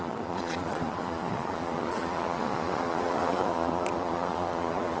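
A steady rushing background noise with no engine running, and a couple of faint clicks as the front trunk lid of a Porsche 914 is worked open.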